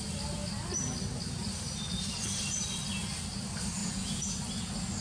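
Forest ambience: short, high bird chirps and tweets scattered over a steady low rumble.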